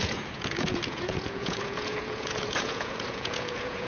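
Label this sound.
vehicle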